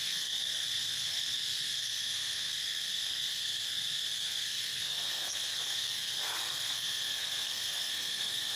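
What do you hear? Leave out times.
Steady insect chorus: a constant, unbroken high buzz.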